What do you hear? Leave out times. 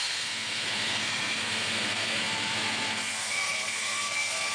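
Raimann KR 230D crawler-feed multi-rip circular saw running, first spinning with no workpiece with a hiss.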